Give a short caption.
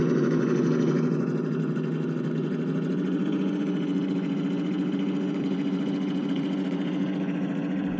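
Simulated scale engine sound from an ESS Dual sound module on an RC crawler, played through its small speaker.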